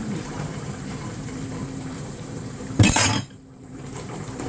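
A utensil stirring thick béchamel sauce in a metal pan with a faint scraping, then a sharp clatter of the utensil against the pan about three seconds in, after which the sound briefly cuts out.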